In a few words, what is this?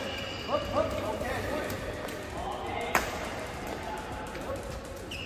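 badminton racket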